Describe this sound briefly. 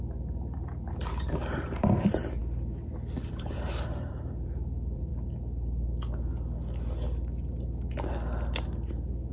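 Close-up eating sounds: chewing and hands pulling apart and cracking seafood-boil shellfish, in scattered crackly patches over a low steady hum.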